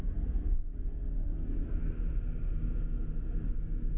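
Tour bus engine and road noise heard from inside the cabin: a loud, steady low rumble, with a faint whine joining for a couple of seconds midway.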